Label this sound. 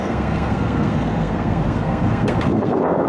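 machinery engine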